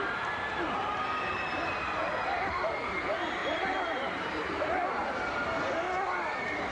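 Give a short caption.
Many voices shouting and yelling over one another with crowd noise behind, a continuous jumble with no clear words, from a scuffle among several men.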